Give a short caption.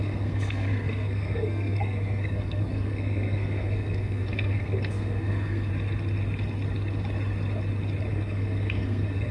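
Steady low hum under a faint watery hiss with a few soft scattered ticks: the underwater soundtrack of dive footage playing back through a tablet's speaker.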